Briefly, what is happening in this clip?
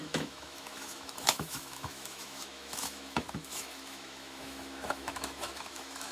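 Handling noise from trading-card boxes and plastic card holders on a tabletop: scattered clicks, taps and light rustling.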